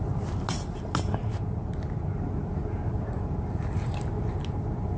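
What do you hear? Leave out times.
Hands sorting through costume jewelry in plastic zip bags: plastic rustling and beads and chains clinking.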